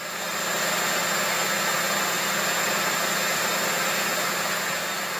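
Miele Novotronic W310 front-loading washing machine on its spin cycle, the drum turning at speed with a steady hum over an even rushing noise. It fades in at the start.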